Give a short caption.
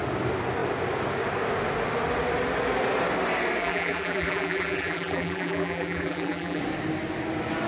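A field of historic racing cars, Ford GT40 V8s among them, passing one after another on a rolling start. Many engines sound together, their pitches rising and falling as each car goes by.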